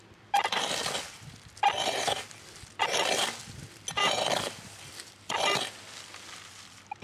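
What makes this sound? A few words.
digging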